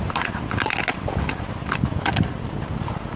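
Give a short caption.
Golden retriever crunching and chewing raw bones.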